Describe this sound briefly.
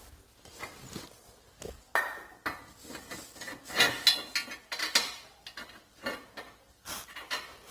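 Steel log-grapple parts knocking and clanking as they are handled on a wooden workbench.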